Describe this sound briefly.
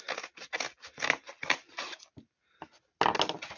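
Brown paper package being torn open by hand.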